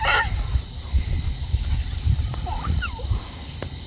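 Night insects keep up a steady high trill while a small child gives a short, high rising squeal at the start, with a few faint vocal sounds about three seconds in.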